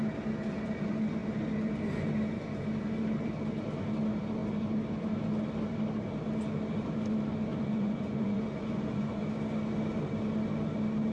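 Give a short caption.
Manx Electric Railway electric tramcar running steadily along the line, a continuous hum over even wheel-on-rail running noise, heard from the motorman's end of the car.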